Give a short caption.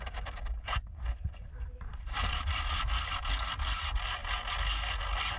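Fly reel ratcheting in long runs with short breaks as a hooked fish is played on a bent rod, over a low wind rumble on the microphone.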